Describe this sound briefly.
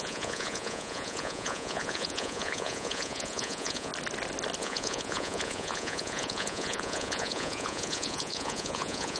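Water trickling from an outdoor tap and splashing onto the ground, a steady run with many small drips and splashes.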